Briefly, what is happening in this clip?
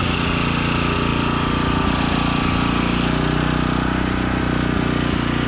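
Small gas engine of a garden tiller running steadily under load as its tines churn the soil of a raised bed, the engine note shifting a little as it digs in.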